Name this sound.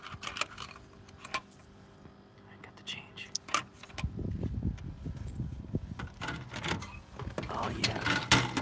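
vending machine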